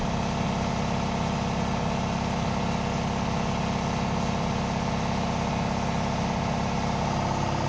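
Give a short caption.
Belt-driven Harbor Freight 3 hp air compressor pump, turned by a 2 hp electric motor, running steadily as it builds tank pressure toward its 145 psi cut-out.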